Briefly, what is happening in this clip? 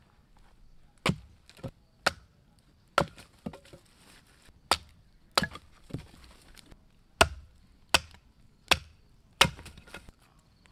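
Firewood being split by hand.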